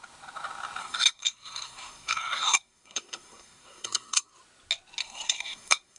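Two glass candle jars, one with a ribbed side, rubbed and knocked against each other: glass-on-glass scraping in short stretches, broken by several sharp clinks that ring briefly.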